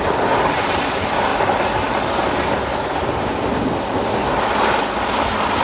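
Mercedes-Benz E-Class All-Terrain driving along a snowy track: a steady rushing noise of tyres and running gear, with no distinct engine note.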